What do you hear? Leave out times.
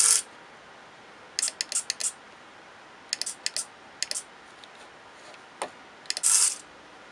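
Hobby servo on a pen plotter moving the brush pen up and down, heard as three short whirring bursts, with runs of quick clicks between them.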